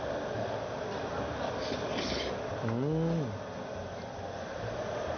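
Steady background din of a restaurant, with a short hiss about two seconds in and a brief rising-then-falling hum from a person about two and a half seconds in.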